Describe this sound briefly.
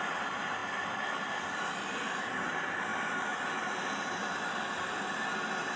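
Handheld gas torch flame hissing steadily while brazing an access valve onto a refrigerator compressor's copper tubing.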